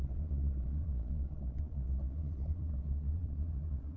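Diesel pickup truck driving on a dirt road, heard from inside the cab: a steady low rumble of engine and tyre noise.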